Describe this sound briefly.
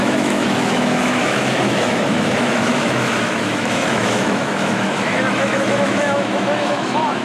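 A pack of hobby stock cars racing on a dirt oval: several engines running hard together in a loud, continuous din that swells and fades as the cars pass.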